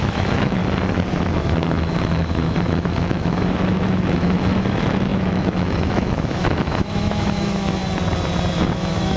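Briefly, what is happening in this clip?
FPV racing drone's motors and propellers running with a steady buzzing hum, picked up by the onboard camera along with wind noise on its microphone.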